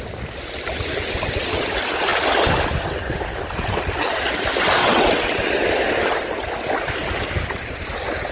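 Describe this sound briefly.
Small sea waves lapping and washing in the shallows of a pebbly beach.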